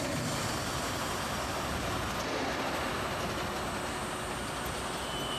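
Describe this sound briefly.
Powered pallet roller conveyor line running with steady machine noise as it carries stretch-wrapped pallets of board.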